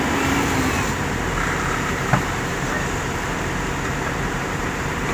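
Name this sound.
diesel engine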